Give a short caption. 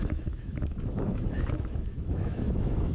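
Wind buffeting the camera microphone on a fast mountain-bike run over a dirt trail, with tyre rumble and frequent short knocks and rattles from the bike over bumps.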